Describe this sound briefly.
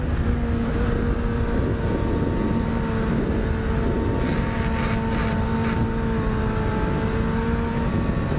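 Kawasaki Z900 inline-four motorcycle engine heard from the rider's seat over wind rush.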